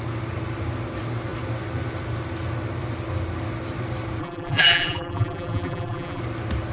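A glass bowl clinks once, sharply, about five seconds in, with a short bright ring, while a pastry brush is worked with melted butter; a steady low hum underlies it.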